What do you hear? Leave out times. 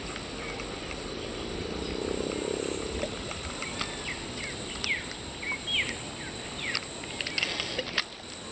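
Outdoor ambience: a steady high insect drone with many short chirping calls scattered through it, over a constant background hiss.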